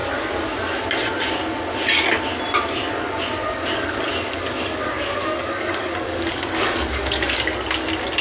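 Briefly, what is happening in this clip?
Lemon juice poured through a small metal strainer, trickling and dripping into a plastic bowl, with occasional light clicks of the strainer against the bowls.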